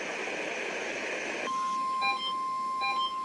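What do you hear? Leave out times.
NOAA weather radio receiving an EAS Required Weekly Test. It plays the warbling two-tone SAME data bursts of the alert header with static hiss between them.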